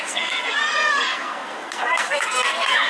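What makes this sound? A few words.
crowd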